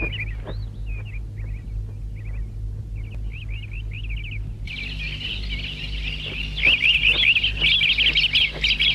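Small birds twittering in quick, warbling chirps: sparse at first, then a dense chorus that swells about four and a half seconds in and is loudest over the last few seconds.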